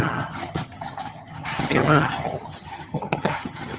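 Cardboard box being closed by hand, its flaps folded down over a thermocol liner with rustling and a few light clicks and taps. A short voice-like sound is heard twice in the background.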